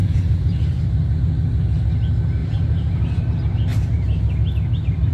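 A steady low rumble, with faint short bird chirps in the second half and one sharp click a little past the middle.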